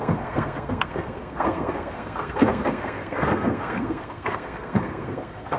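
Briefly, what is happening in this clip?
Wind buffeting the microphone over choppy water lapping against a small boat, coming in uneven gusts and splashes.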